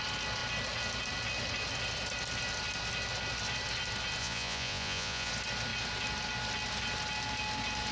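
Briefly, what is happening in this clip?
HO-scale model freight train running past.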